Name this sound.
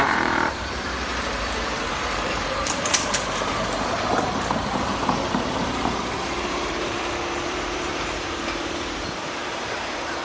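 freight train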